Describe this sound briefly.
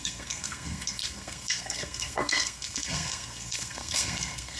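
Mini piglets feeding: faint wet smacking and lapping clicks scattered throughout.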